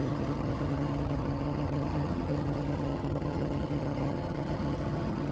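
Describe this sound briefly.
Aprilia SX125 supermoto's 125 cc single-cylinder four-stroke engine running under way at steady throttle. Its note climbs slowly.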